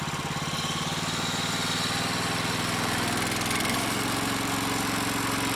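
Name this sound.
sawmill engine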